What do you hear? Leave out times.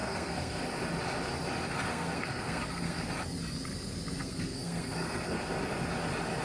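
Steady hiss of a handheld gas torch flame heating an aluminum joint, with the aluminum brazing rod held in the flame to preheat it before brazing.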